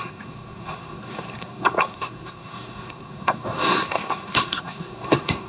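Paper pages of a hardcover book turning and rustling softly, then a sharp knock about three-quarters of the way through as the book is shut and lifted away, followed by a couple of lighter knocks.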